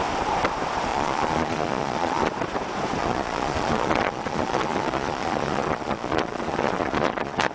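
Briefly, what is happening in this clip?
Storm-force wind and waves breaking over a ship's deck: a loud, steady rushing roar, with gusts buffeting the microphone now and then.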